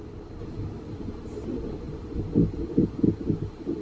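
Pen writing on notebook paper: a quick run of short strokes in the second half, over a low steady rumble.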